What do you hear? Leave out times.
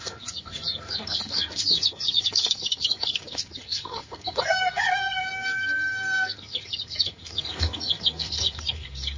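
A brood of baby chicks peeping continuously, many fast, high-pitched peeps overlapping.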